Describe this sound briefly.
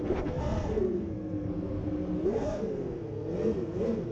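Racing quadcopter's brushless motors and 3-blade props whining, recorded on board.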